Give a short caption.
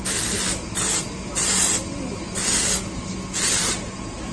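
Aerosol can of dry shampoo sprayed into the hair in short hissing bursts, about eight of them with brief pauses between.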